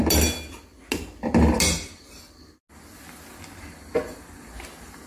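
Metal spatula scraping and knocking against a stainless-steel kadhai while stirring wet, cooking orange pulp and sugar: a few strokes in the first two seconds and one more about four seconds in.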